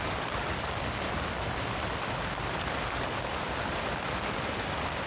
Hiddenseer Str., Berlin, Germany - Autumn rain falls onto knotweed leaves in the Hinterhof
Steady rainfall recorded with the microphones on the ground sheltered under Japanese knotweed leaves. Two year ago there was a cherry tree is this Hinterhof. It provided much tasty fruit. Sadly it began to lean over and was cut down; almost the only act of gardening that has ever happened here. Now Japanese knotweed has taken over. Such an invasive plant.